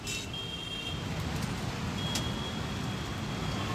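Metal spatula scraping and clinking on a hot dosa griddle, a few short strokes, over a steady background noise of a roadside food stall with traffic.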